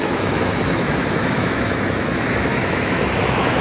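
Steady low rumble of distant engines.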